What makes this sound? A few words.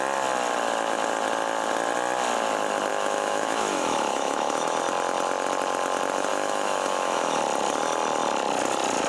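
chainsaw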